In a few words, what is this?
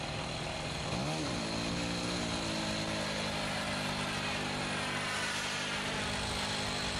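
model airplane engine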